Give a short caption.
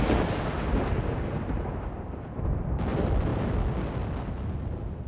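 Thunder rumbling loudly.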